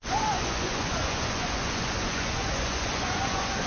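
A forest stream rushing, a steady, even wash of water noise that cuts in abruptly just after the start.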